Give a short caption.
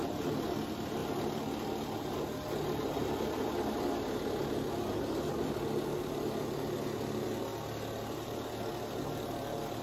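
Parkside electric nibbler running steadily as it cuts along a line through the van's sheet-steel side panel.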